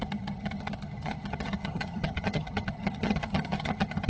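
Rain pattering as dense, irregular drop clicks, with a steady low hum underneath.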